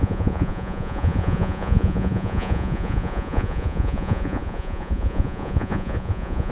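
Low rumble of a Jeep Wrangler JLU rolling slowly down a rough, rocky dirt track, with wind buffeting the microphone. A few light clicks and knocks come through from the tyres on gravel.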